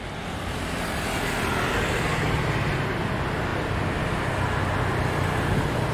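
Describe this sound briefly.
Airbus A320 jet airliner coming in to land, its jet engine and air noise a steady rushing that grows louder as it nears.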